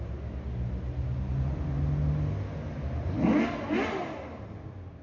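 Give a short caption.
Ferrari sports car engines rumbling as the cars roll past slowly, the throttle blipped into a rising rev several times.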